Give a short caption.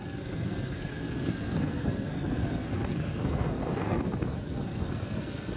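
Motorcycle engine running steadily while riding, with wind noise on the microphone.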